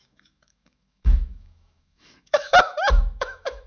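Two low thuds on a close studio microphone, one about a second in and another about three seconds in, the second landing amid a short burst of talking.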